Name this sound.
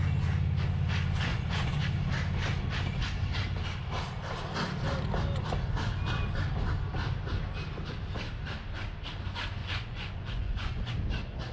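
steam locomotive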